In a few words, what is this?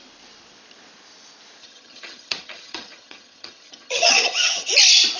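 toddler laughter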